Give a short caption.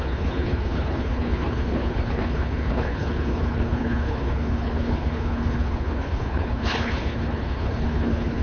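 VIA Rail Siemens Charger (SCV-42) diesel locomotive running with a Venture trainset: a steady low drone with held humming tones.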